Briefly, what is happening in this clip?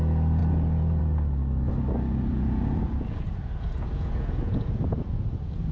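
Jeep Wrangler Unlimited's engine pulling at low speed through soft, rutted dirt, revving up and easing off several times.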